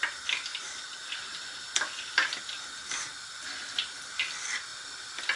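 Kitchen knife cutting thinly rolled dough into strips, the blade clicking and scraping against the counter in irregular light ticks, over a steady background hiss.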